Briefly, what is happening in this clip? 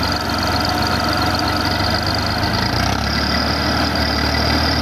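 Tractor engine running steadily under load as the tractor drives its front wheel up out of a rut.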